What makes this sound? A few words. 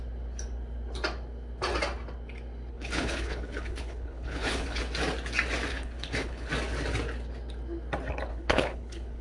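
object handling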